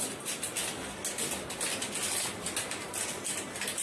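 Irregular light crackling and rustling, several small clicks a second, as a child's hands work a small ingredient over a steel bowl.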